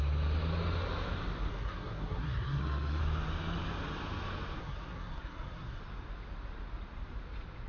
cologne, barbarossaplatz, verkehrsabfluss luxemburgerstrasse
strassen- und bahnverkehr am stärksten befahrenen platz von köln - aufnahme: morgens
soundmap nrw:
barbarossaplatz, luxermburgerstrasse, 29 September 2008, 19:35